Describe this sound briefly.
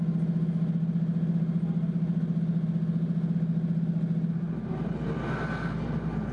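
Diesel multiple unit's engine running.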